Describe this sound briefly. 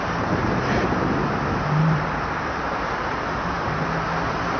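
City street traffic: a steady wash of passing cars and tyre noise.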